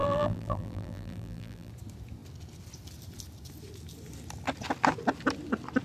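A hen gives one short call, then backyard chickens peck at a pumpkin pie in its dish: a quick, irregular run of sharp pecking taps from a little past halfway.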